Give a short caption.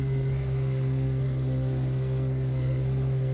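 Jet ski engine running steadily under way.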